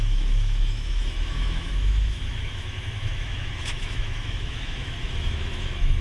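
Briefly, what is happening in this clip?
Heavy-duty tow truck's diesel engine and road noise heard inside the cab while driving, a deep steady rumble that swells and eases a few times with the throttle.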